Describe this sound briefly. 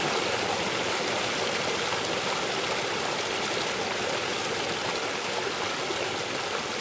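Steady rushing of a fast-flowing stream, an even water noise with no separate splashes, easing off slightly in loudness over the last part.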